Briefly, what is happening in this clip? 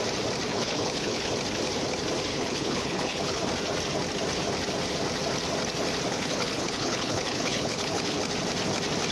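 Power loom running steadily while weaving cloth, a loud, dense, even clatter of the weaving mechanism.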